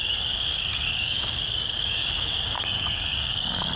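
A chorus of frogs calling steadily, a dense high-pitched trilling, with one short click about two and a half seconds in.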